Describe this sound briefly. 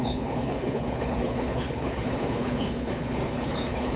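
Passenger train running, heard from a carriage window: a steady rumble of wheels on the rails.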